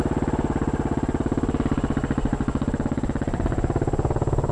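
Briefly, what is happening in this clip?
Dual-sport motorcycle engine from the rider's own bike, heard through a helmet camera.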